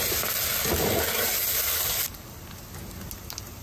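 Eggs and ham sizzling in a frying pan, a steady frying hiss that cuts off suddenly about two seconds in, leaving a few faint clicks.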